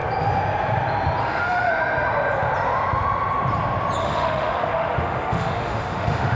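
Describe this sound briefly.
Indoor volleyball game in a gym: volleyballs thud off hands and the floor again and again, over a steady din of players' voices and short high squeaks.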